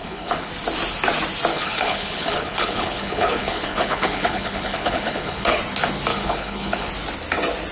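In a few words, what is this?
stirring pot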